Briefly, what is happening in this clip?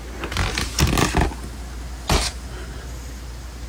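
Cardboard LP record jackets being handled: short scrapes and rustles as sleeves slide against each other while being flipped through in a crate and pulled out, with a sharp tap or two. The handling comes in brief bursts.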